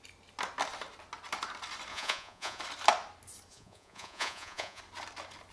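Hands handling unboxing contents on a table: paper instruction cards and the cardboard box moved about, with scattered clicks and taps as items are picked up and set down. The sharpest tap comes about two and a half seconds in.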